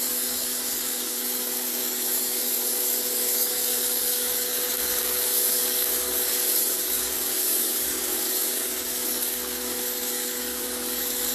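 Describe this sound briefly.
Top Tech pressure washer running, its motor and pump humming steadily under the hiss of the water jet on paving slabs.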